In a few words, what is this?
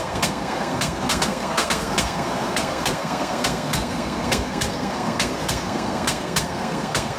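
train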